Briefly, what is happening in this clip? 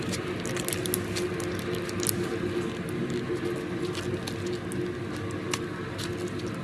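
Hands stretching and squishing soft slime, making a run of small sticky clicks and pops as it pulls apart and folds.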